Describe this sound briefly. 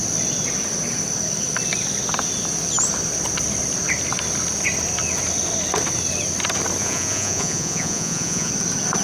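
Steady high-pitched insect trilling, cricket-like, running unbroken, with scattered short chirps and a few faint clicks over it.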